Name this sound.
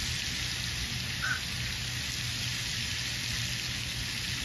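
ambient noise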